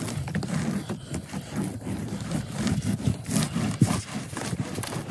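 Paint roller on an extension pole rolling white adhesive onto OSB roof decking: an uneven, pulsing scrubbing sound with scattered small clicks as it is pushed back and forth.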